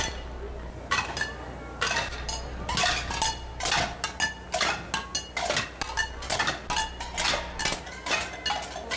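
Many sharp clinks and knocks with short ringing, like glass or metal struck together. They come sparsely at first, then thick and irregular from about half a second in.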